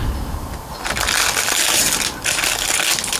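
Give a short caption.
Wrappers of baseball card packs being torn open and crinkled by hand, in faint, irregular bursts of rustling.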